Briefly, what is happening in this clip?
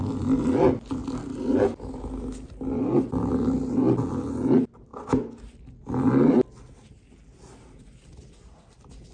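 Knife slicing lengthwise through a cucumber on a cutting board.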